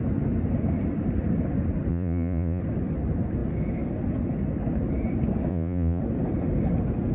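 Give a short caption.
Steady wind rumble on the microphone over water noise.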